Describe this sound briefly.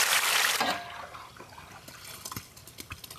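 Hot oil sizzling loudly around freshly dropped balls of banana bonda batter in a deep kadai.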